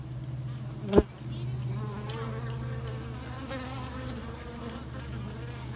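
Honey bees buzzing at a hive entrance, a steady hum with the wavering wing tones of single bees flying in and out. A single sharp click about half a second in.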